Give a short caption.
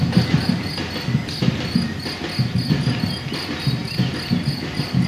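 Many running shoes striking an asphalt path as a large group of runners passes, a dense, irregular stream of footfalls.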